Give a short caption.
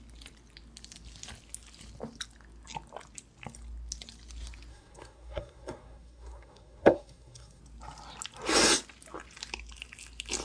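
Close-miked eating sounds.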